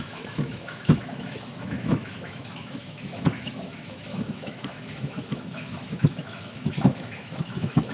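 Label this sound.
hand saw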